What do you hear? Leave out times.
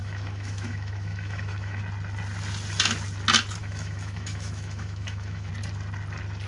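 Vegetable broth boiling in a kadai, a steady bubbling hiss, broken by a few sharp taps.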